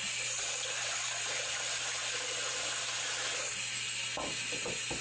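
Bathroom tap running steadily into a plugged sink partly filled with soapy water, the stream splashing into the water. A few light knocks come between about four and four and a half seconds in.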